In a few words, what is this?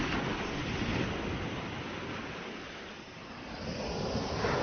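waves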